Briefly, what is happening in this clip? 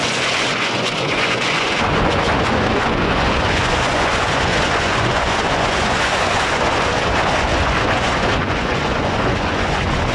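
Steady rush of wind and road noise from a car driving at highway speed, with wind buffeting the microphone.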